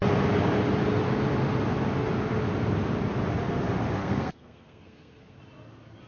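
Loud, steady road-traffic noise with an engine hum, cut off abruptly about four and a half seconds in. Quiet outdoor ambience with faint bird chirps follows.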